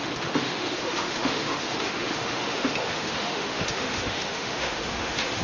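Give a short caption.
Steady rain falling and pattering on surfaces, with scattered sharper drip-like taps.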